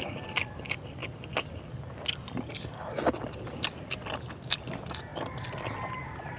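Close-up eating sounds of a person eating rice and milkfish adobo by hand: moist chewing with a string of sharp lip smacks and clicks, and fingers gathering rice on a banana leaf.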